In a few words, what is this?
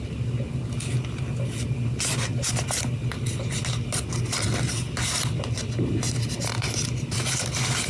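paper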